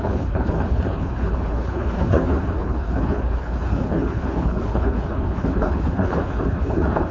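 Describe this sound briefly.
Shonan Monorail's rubber-tyred suspended car running along its overhead track, heard from inside the car.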